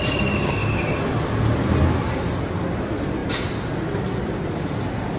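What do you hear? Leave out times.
Small birds calling in the trees.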